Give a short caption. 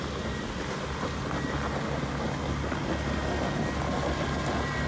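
Jeep Wrangler crawling slowly over loose rock: a low, steady engine hum with the crunch and crackle of stones under the tyres, growing louder as it nears.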